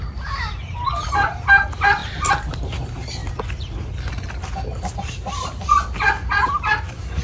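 Farmyard poultry clucking and calling in short chirpy notes, a flurry about half a second in and another about two-thirds of the way through.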